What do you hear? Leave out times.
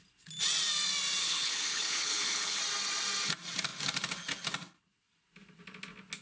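Cordless drill/driver driving wood screws through a metal handle's mounting flanges into wood, in several separate bursts of motor whine that stop and start.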